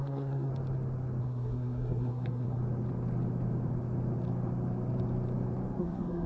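Car engine running at steady revs, heard from inside the cabin, over a haze of road noise, with a few faint ticks on top.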